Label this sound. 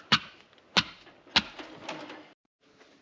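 knock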